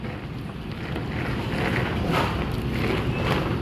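Steady low rumbling noise of a workroom, with faint irregular rustling and clicking as hands stir and sort cashew kernels in a plastic basket.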